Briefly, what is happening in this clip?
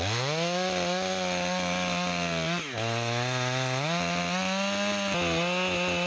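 Stihl MS 661 two-stroke chainsaw cutting into a large tree trunk.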